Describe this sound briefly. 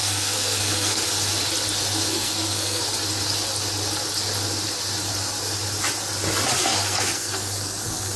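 Ring doughnuts frying in hot oil in a pan.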